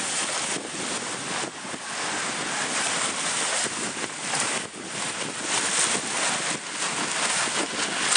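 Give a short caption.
Strong wind buffeting the microphone in frequent gusts over the rush of choppy, whitecapped sea.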